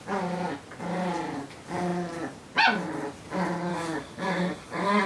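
Dogs in a litter pen vocalizing: a run of about eight short, low, moaning growl-whines, each about half a second and arching in pitch, with a sharp high yelp about halfway through and another at the end.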